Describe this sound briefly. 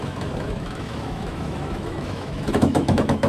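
Two Beyblade X spinning tops whirring steadily on a plastic stadium floor.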